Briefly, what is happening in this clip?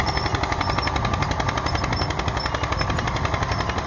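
Eicher tractor's diesel engine working under load as it pulls a 12-disc harrow through ploughed soil, with a rapid, even exhaust beat.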